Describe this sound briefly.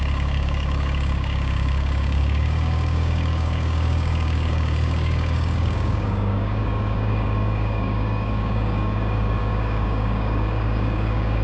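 Kubota BX compact tractor's three-cylinder diesel engine running steadily while its front-mounted snowblower throws snow.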